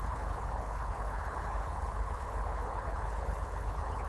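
Steady outdoor background noise: a low, even rumble with no distinct events.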